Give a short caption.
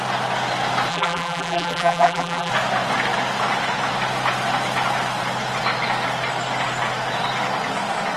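Steady low engine hum, with faint voices in the background.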